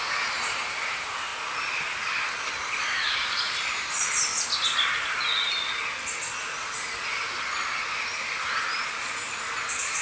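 Outdoor woodland ambience: a steady hiss with small birds chirping, a quick run of high chirps about three and a half seconds in and shorter ones later and near the end.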